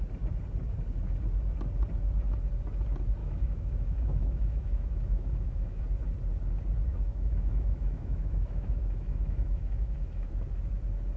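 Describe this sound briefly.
A car driving on a dirt road, heard from inside the cabin: a steady low rumble of tyres and engine.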